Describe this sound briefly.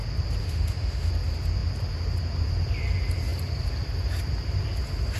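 Insects droning steadily on one high pitch over a low rumble.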